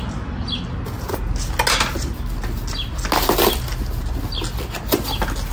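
Cardboard boxes and paper packaging being handled and opened: irregular rustling and scraping of box flaps and wrapping, with louder crinkles about one and a half seconds in and again around the middle.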